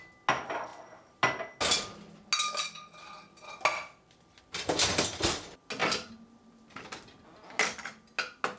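Dishes, glasses and cutlery clinking and knocking against each other and the wire racks as a dishwasher is loaded: a string of irregular clatters, some ringing briefly.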